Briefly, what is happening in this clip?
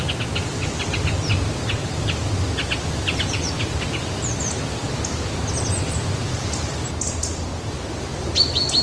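Forest ambience: small birds chirping and trilling over a steady rushing background noise.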